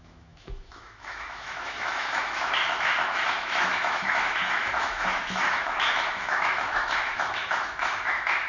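Audience applauding, a dense patter of many hands that starts about a second in and stops sharply near the end. Just before it, a single low thump.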